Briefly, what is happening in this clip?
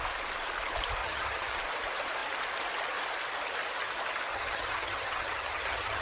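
Small waterfall of water pouring off a rock lip and splashing into a shallow pool, a steady, even rush of splashing water.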